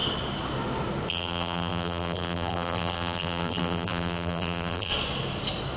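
Badminton doubles rally: sharp clicks of rackets hitting the shuttlecock, the loudest about a second in, among repeated short squeaks of players' shoes on the court floor.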